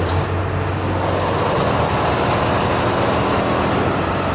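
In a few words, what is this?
sewing machine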